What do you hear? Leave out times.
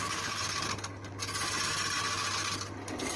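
A tool scraping and filing on the wooden shell of a dhol drum in repeated strokes.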